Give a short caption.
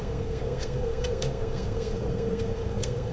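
Small kitchen knife cutting and scraping the white pith off a peeled orange: faint, scattered clicks and scrapes, over a steady background hum.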